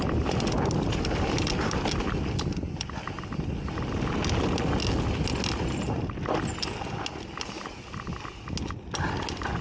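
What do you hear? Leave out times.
Mountain bike riding fast down a dirt trail: wind rushing over the camera microphone and tyres rolling on dirt, with the bike rattling and clacking over bumps.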